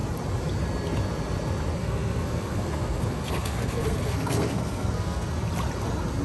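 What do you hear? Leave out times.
Pool water splashing and sloshing, with a few sharper splashes, over a steady low rumble.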